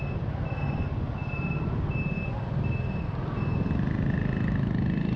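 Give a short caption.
Motor scooter riding through city traffic.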